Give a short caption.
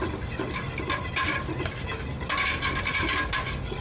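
Wire whisk clinking and scraping against the sides of a stainless steel stock pot while sauce is stirred.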